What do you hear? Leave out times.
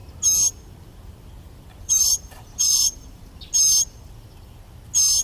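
Mockingbirds at the nest calling.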